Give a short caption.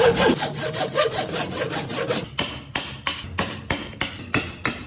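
Hand tools cutting wood.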